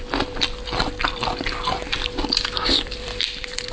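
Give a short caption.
Close-miked eating of shellfish by hand: shells cracking and being pulled apart, with wet chewing, sucking and crunching, many small crackles and clicks throughout. A faint steady hum runs underneath.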